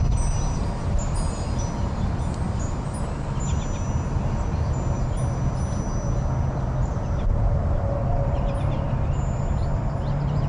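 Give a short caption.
Backyard ambience: a steady wind-like noise.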